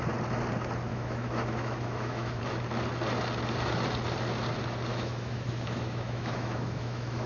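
Heavy rain and gusting wind of a tropical storm: a steady rushing noise that swells and eases with the gusts, over a constant low hum.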